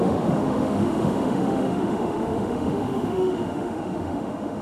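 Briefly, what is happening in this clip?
Class 399 Citylink electric tram-train running past close by, its wheels rumbling on the rails with a faint whine above.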